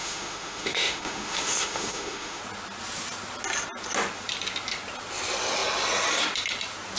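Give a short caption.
A paper pattern sheet being handled and cut with a scalpel on a cutting mat: paper sliding, rustling and scraping in several longer stretches, with scattered sharp taps and clicks.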